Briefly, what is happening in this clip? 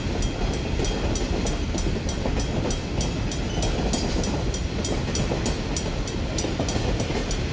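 A freight train rolling by.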